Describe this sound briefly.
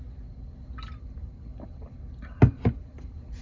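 Trading cards and their packaging being handled: faint scratchy rustles over a low hum.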